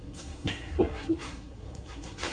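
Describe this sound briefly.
A cat pawing after a toy on a wooden floor by a wooden cabinet: a quick run of light taps and knocks.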